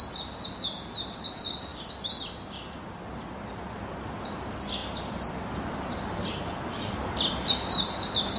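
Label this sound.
bird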